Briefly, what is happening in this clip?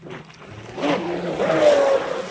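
Pro Boat Blackjack 24 RC catamaran's brushless electric motor whining at speed.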